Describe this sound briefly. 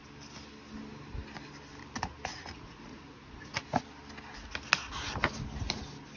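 Paper pages of a coloring book being turned and smoothed flat by hand.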